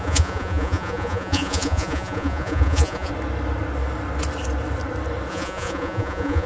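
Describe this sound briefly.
Skoda 2.0 TDI four-cylinder turbodiesel engine running at a steady idle, heard close up in the engine bay, with scattered short clicks and rattles on top.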